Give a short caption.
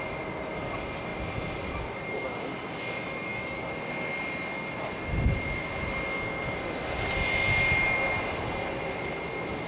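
Boeing 777-300ER's GE90 jet engines running at taxi power.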